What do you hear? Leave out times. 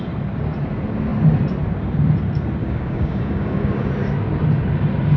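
Road traffic noise: the steady rumble of passing motor vehicles, rising and falling.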